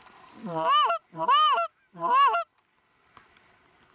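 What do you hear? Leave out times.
Canada goose honks, loud and close, most likely from a hunter's short-reed goose call drawing in an approaching flock. Six separate honks come in loose groups, each a short note that rises and falls in pitch.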